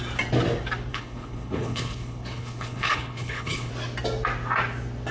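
Metal chopsticks clinking and scraping against a stainless steel bowl as mulhoe (cold raw-fish soup) is mixed, in irregular clicks with the loudest few about four seconds in, over a steady low hum.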